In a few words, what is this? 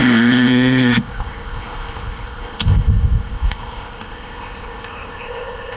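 horn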